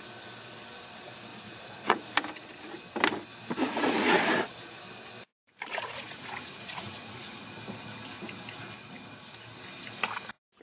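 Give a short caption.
Water running and splashing in a basin as a beef head is rinsed and handled.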